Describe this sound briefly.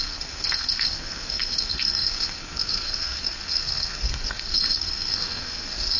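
Crickets chirping in a steady high, pulsing band over a low rumble of wind on the microphone.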